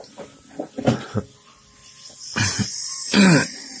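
A man coughing and clearing his throat: a few short, quiet throat sounds, then a louder cough about three and a half seconds in.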